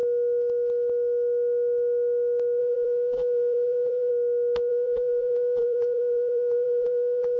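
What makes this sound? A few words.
thermoacoustic engine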